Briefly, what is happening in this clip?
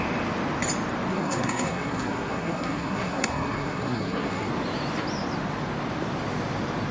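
Railway station ambience: the steady hum of a Class 387 electric multiple unit at the platform.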